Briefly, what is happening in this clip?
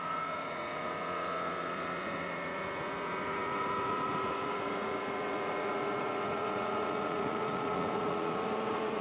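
Johnson 15 hp two-stroke outboard motor running steadily.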